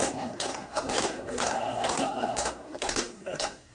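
A group clapping in time, about two claps a second, over several people's voices calling and chattering; the clapping and voices drop briefly just before the end, then resume.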